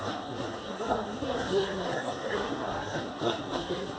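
Open freight wagons of an MRS Logística train rolling steadily past, their wheels running over the rails with a continuous rolling noise and faint repeated clicks.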